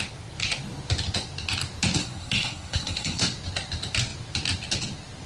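Typing on a computer keyboard: a quick, irregular run of key clicks, with one louder keystroke about three seconds in.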